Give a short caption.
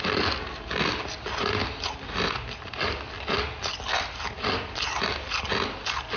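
Hard, powdery chunks of freezer frost being bitten and chewed close to the microphone.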